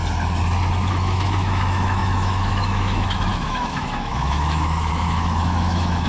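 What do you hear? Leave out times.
Bulldozer's heavy diesel engine working.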